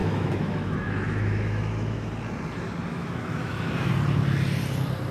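A honeybee sick with bee paralysis virus buzzing its wings in a short, failed attempt to fly. It makes a low, steady drone that rises in pitch about halfway through.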